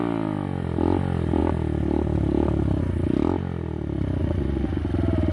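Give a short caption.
Keeway TXM 125's single-cylinder four-stroke engine, breathing through an aftermarket exhaust with the dB killer removed, idling and revved in several short blips with the pitch rising and falling back each time.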